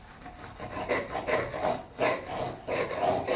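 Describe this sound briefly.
Palette knife scraping oil paint onto a painting board.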